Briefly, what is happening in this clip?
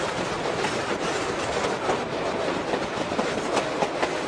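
Durango & Silverton narrow-gauge steam train coaches rolling along the rails, heard from a coach: a steady rumble and rattle with wheels clacking over the rail joints.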